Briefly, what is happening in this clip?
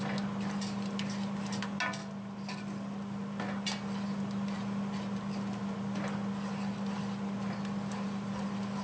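Wooden spatula stirring and scraping through cheese sauce in a cast iron skillet, with scattered knocks of the spatula against the pan, while the cheese melts into the sauce. A steady low hum runs underneath.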